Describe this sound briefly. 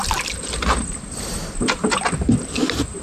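Scattered light knocks and small splashes around a small boat as a hooked small grouper is brought up to the surface on a fishing line.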